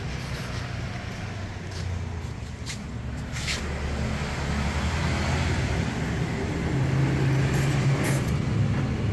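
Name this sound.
car engine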